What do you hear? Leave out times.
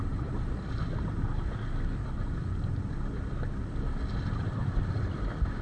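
Steady wind and water noise aboard a small boat at sea.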